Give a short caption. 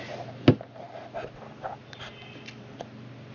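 Hollow knocks on a small plastic boat's hull while a fisherman casts a light spinning rod and starts reeling in.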